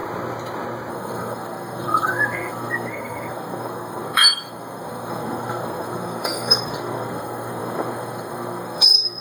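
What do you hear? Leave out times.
African grey parrot whistling.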